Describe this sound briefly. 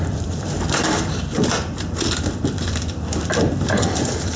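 Ratchet wrench clicking in short, irregular spurts as it snugs up a brake caliper bolt.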